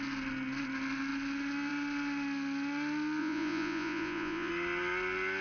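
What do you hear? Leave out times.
Honda CBR600RR sportbike's inline-four engine running hard at high revs, with wind rush over the onboard microphone.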